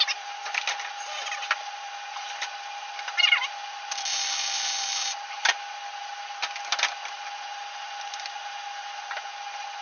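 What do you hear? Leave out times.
Hand tools and a block of wood knocking and clattering on a car's sheet-steel floor pan, over a steady hum.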